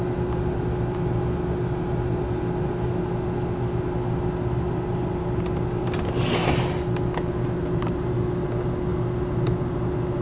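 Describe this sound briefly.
A steady electrical hum with one clear held tone throughout.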